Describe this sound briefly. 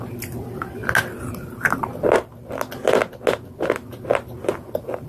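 Biting and chewing a brittle slate bar.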